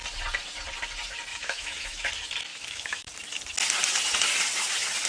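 Hot oil sizzling and crackling as flour-and-cornstarch-coated chicken drumsticks deep-fry in a pan, the sizzle getting louder about four seconds in.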